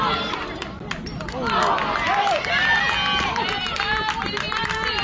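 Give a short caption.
Spectators and players cheering and shouting together after a softball hit, many overlapping voices rising and falling, with scattered sharp claps or clicks.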